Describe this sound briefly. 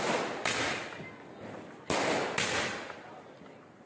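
Aerial fireworks bursting.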